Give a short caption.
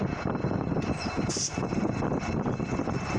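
Diesel locomotive's engine running steadily at idle close by.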